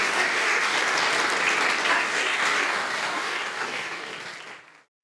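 A lecture-hall audience applauding, a dense patter of many hands clapping at once; it fades over the last couple of seconds and cuts off about five seconds in.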